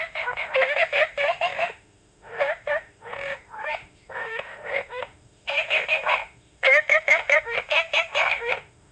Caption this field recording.
Frogs chirping, Ecological pool, Zoom H2n MS+XY